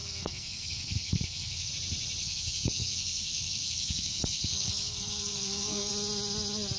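Bumblebee buzzing in flight, a pitched hum heard briefly at the start and again for a couple of seconds past the middle, over a steady high hiss. A few sharp clicks stand out in the first half.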